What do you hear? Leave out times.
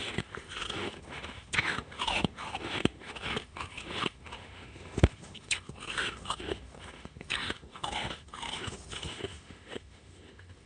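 Blended ice being chewed in the mouth, close to an earphone microphone: a dense, irregular run of crisp crunches.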